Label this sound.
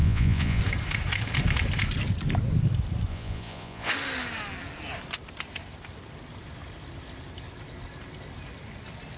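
fish splash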